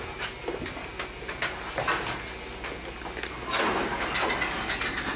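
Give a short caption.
Light clicks and knocks.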